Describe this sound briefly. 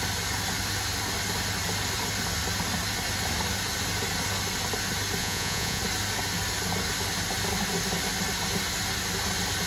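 Miele WS 5405 washing machine taking in water: a steady hiss of water rushing in through the inlet to fill the drum.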